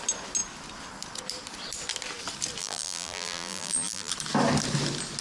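Metal climbing hardware on a tree climber's harness, carabiners and clips, clinking and jangling in irregular sharp clicks as he ascends a tree trunk on climbing spikes. A louder burst of rustling noise about four and a half seconds in lasts about a second.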